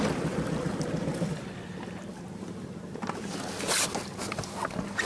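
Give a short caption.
Outboard motor on an inflatable PVC boat throttled back.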